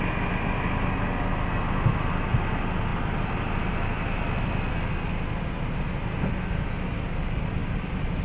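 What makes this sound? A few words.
truck engine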